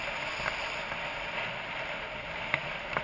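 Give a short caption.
BMW F650GS Dakar's single-cylinder engine running steadily while the bike rides a loose gravel track, with stones crunching under the tyres.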